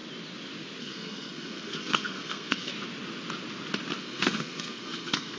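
Steady outdoor hiss, joined from about two seconds in by an irregular run of sharp taps and clicks from European turtle doves moving about on a wooden feeding platform.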